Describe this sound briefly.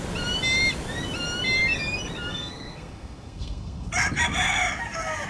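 Small birds chirping in quick short notes over a steady background rush.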